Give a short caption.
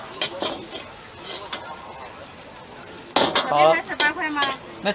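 Steel ladle stir-frying chopped noodles in a wok: steady sizzling, with scraping and sharp metal clanks of the ladle against the pan.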